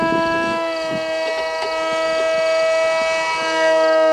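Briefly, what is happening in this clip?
Electric motor and propeller of a foam radio-controlled MiG-29 model in flight.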